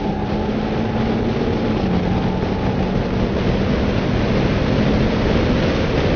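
Car engine running at speed on a track, a steady drone under road and wind noise, heard from inside the cabin. The engine note dips slightly about two seconds in, and the overall noise builds a little towards the end.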